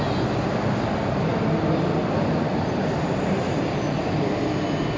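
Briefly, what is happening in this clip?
Steady, loud background noise of a busy exhibition hall, with indistinct voices of people in the aisles mixed into it.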